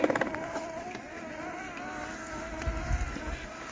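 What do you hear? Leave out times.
Landxcape 790 robotic lawn mower's brushless motor running with a steady, slightly wavering buzzing whine as it mows tall weeds.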